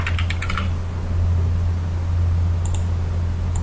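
Computer keyboard typing: a quick run of keystrokes in the first second, then a few faint clicks near the end, over a steady low hum.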